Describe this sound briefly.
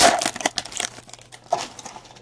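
Clear plastic wrapper of a trading-card pack crinkling as it is torn open and pulled off the cards.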